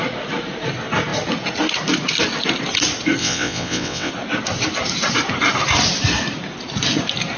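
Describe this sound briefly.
A dog panting faintly, with small clicks and taps from fingers working wires into a ceramic thermocouple terminal block.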